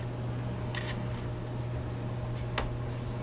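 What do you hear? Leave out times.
Light clicks and taps of a trim strip being handled and pressed into place against an air handler's sheet-metal cabinet.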